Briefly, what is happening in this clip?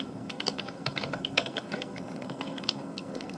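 Typing on a computer keyboard.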